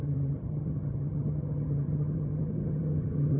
West Kingsdown, UK - World Super Bikes 2000 ... superbikes ...
World Super Bikes race one ... Dingle Dell ... Brands Hatch ... one point stereo to mini-disk ... most of race ...
West Kingsdown, Longfield, UK, 15 October 2000, 12:00